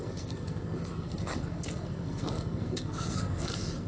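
Close-up mouth sounds of chewing a handful of rice and chicken curry eaten by hand, with scattered wet clicks, over a steady low hum.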